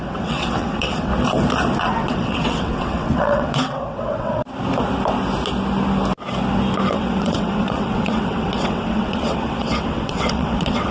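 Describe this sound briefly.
A hand utensil stirring thick chocolate cake batter in a mixing bowl, clicking and scraping against the bowl's sides in quick, irregular taps.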